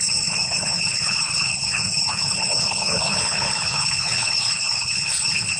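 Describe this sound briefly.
Steady high-pitched insect drone, one unbroken tone with fainter higher overtones, over light outdoor background noise.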